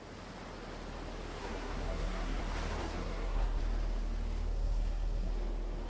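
Ocean surf washing against rocks, fading in from silence and swelling, with a deep rumble under the hiss of the water.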